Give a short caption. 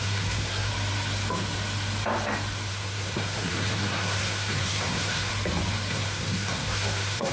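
Chicken pieces and sliced onion sizzling as they are sautéed in a metal pot and stirred with a wooden spoon. The spoon knocks against the pot now and then.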